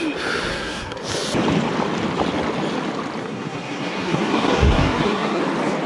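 Sea surf washing against the shoreline rocks: a steady rush of waves that swells about three and a half to four and a half seconds in.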